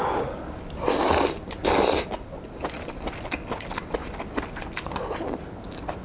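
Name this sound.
slurping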